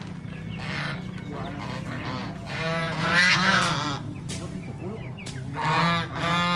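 Domestic geese honking: a run of loud honks about two and a half seconds in, then two more bouts near the end.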